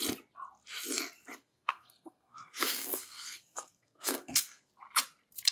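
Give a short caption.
Close-up eating sounds: wet chewing and biting in separate short bursts.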